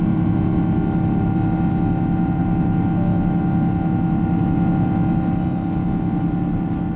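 Boeing 777-200ER cabin noise in the climb after takeoff: the GE90 turbofan engines running steadily, with several steady tones over a constant rush of air. It grows slightly quieter near the end.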